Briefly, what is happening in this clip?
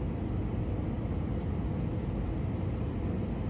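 Steady cabin noise inside an Airbus A320-232 descending on approach, heard from a window seat over the wing: a constant low rumble of airflow and its IAE V2527 turbofan engines, with no change in pitch or level.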